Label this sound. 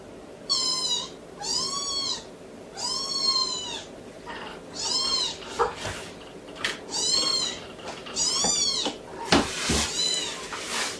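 kitten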